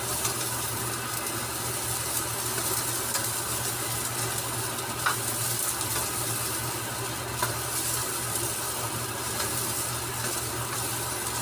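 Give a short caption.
Rice sizzling in a nonstick wok as it is stirred and turned with a slotted spatula. The spatula scrapes and now and then taps sharply on the pan, over a steady low hum.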